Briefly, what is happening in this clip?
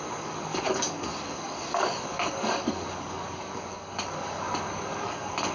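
Light knocks and scrapes of a large wooden wagon-wheel cut-out being moved by hand across the scroll saw table, with the saw not running.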